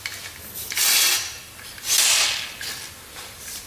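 Handling noise from a metal mic-stand tripod: a brief scuff about a second in, then a single sharp clack about two seconds in as it is knocked or set down on the workbench.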